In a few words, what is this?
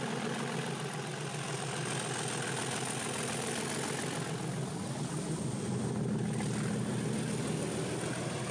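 diesel locomotive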